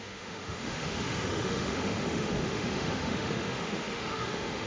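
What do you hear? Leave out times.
Small waves breaking and washing up a sandy beach, with wind buffeting the microphone.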